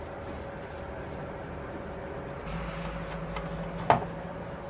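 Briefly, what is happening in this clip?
Small brush rubbing oil onto a wooden saw handle resting on a plastic lid.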